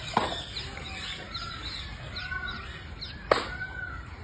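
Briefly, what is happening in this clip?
Birds chirping and calling in short arched notes, with three sharp clicks or knocks.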